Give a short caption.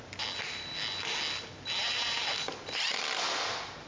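Cordless drill driving a screw into the wooden door jamb to fasten a door-lock striker plate.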